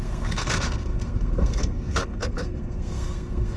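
Steady low rumble of a car idling at a standstill, heard from inside the cabin, with a few scattered short clicks and taps.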